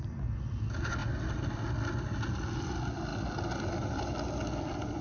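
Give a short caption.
Seagull Sport Cruiser RC model airplane's engine running in flight.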